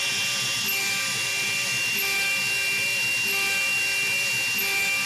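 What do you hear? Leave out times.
Mini CNC router spindle driving an H3b end mill through carbon-steel plate.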